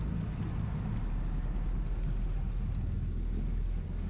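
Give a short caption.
A sport-fishing boat's engines running under power, a steady low rumble, with wind buffeting the microphone.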